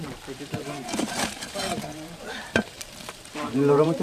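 Glowing charcoal embers crackling and sizzling in an aluminium pot, in uneven patches of hiss with a single sharp crack partway through. People talk quietly in the background.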